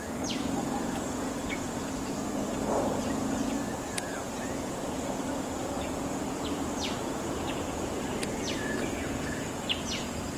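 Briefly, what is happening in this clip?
Roadside ambience dominated by a steady high-pitched insect drone.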